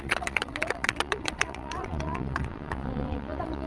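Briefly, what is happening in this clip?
A group of people clapping, with many voices talking and calling out over one another.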